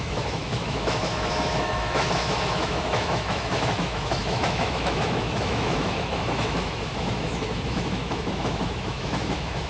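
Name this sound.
train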